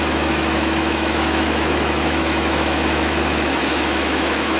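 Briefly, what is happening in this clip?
Lovol 1006TANG six-cylinder gas engine of a 64 kW biogas generator set running at a steady speed: an even drone with a steady tone through it.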